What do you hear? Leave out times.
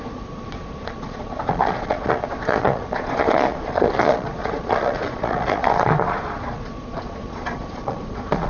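Padded paper mailer being slit open with a pocket knife and unpacked.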